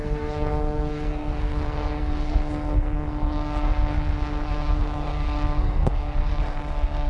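A 50% scale Piper Clipped Wing RC model's Valach/Fiala 280 B4 petrol engine and propeller running in flight, a steady drone at constant throttle. The pitch swells slightly and settles about half a second in.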